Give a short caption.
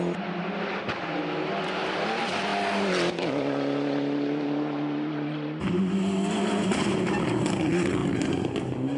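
Ford Escort RS Cosworth rally car at full speed on a tarmac stage: the engine revs hard, its pitch climbing and dropping again and again through gear changes and braking for corners. The sound jumps several times as one pass cuts to the next.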